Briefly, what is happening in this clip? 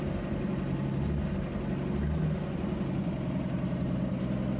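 1957 Willys truck engine idling steadily.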